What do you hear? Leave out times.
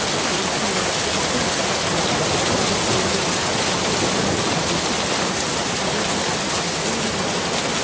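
Steady rain: an even hiss of falling drops that holds the same level throughout.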